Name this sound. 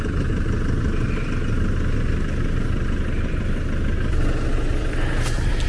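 car engine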